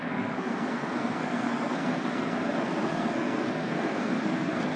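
Montreal Metro Azur (MPM-10) rubber-tyred train pulling out of a station, heard from inside the car: a steady running noise that fills out and grows gradually louder as the train gathers speed.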